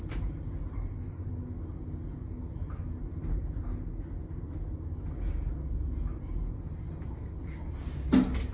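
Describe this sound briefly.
Old 1991 passenger lift car travelling in its shaft.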